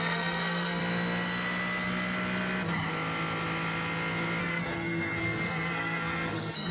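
Ferrari 499P Hypercar's twin-turbo V6 at speed, heard onboard, with a high whine over the engine note. The note climbs slowly, breaks briefly about two and a half seconds in, and falls away near the end.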